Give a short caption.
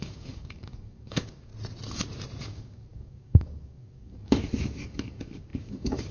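Paper rustling and crinkling in the hands as it is folded and creased into an origami ninja star: faint, irregular rustles with a few sharper crackles and clicks.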